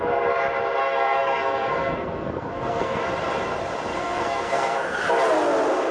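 Amtrak train passing through at speed while its locomotive sounds a multi-note air horn in long blasts. Around five seconds in, as the locomotive goes by, the chord slides down in pitch and carries on lower, over the steady rumble of the passing train.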